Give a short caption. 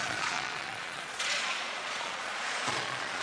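Live ice hockey game sound in a rink.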